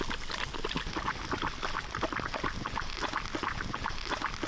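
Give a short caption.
Fish frying in a pan over a campfire.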